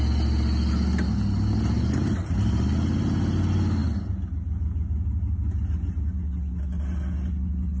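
5.7-litre V8 in a lifted Jeep Grand Cherokee working over rocks: revved under load with a brief dip and climb in pitch about two seconds in, then easing off to a lower, steady run for the second half.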